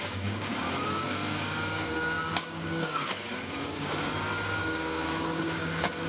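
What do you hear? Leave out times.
Electric juicer motor running, its whine dropping in pitch each time a piece of peeled sweet lime is pushed down the chute and rising back as the fruit is shredded.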